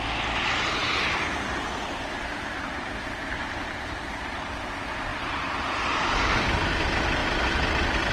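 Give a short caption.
Diesel engines of parked fire engines and ambulances running at idle, a steady mechanical running noise.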